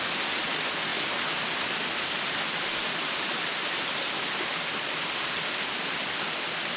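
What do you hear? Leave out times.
Kiyomizu Falls, a tall, narrow waterfall, giving a steady, even rush of falling water that slowly grows a little quieter.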